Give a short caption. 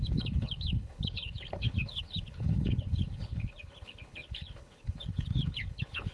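Young chickens peeping over and over in many short, high, downward-sliding calls. Bursts of low rumble come and go beneath them.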